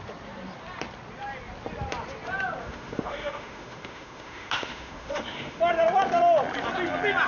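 Baseball bat striking a pitched ball with a single sharp crack about four and a half seconds in, followed by people shouting and calling out loudly as the ball is put in play.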